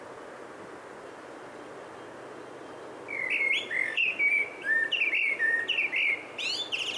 Birds, Hebrew University, Mount Scopus.
25 March 2019, 15:30